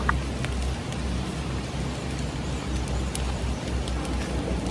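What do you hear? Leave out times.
Charcoal fire under a whole pig roasting on a spit: a steady hiss with a few scattered sharp crackles and pops, over a low rumble.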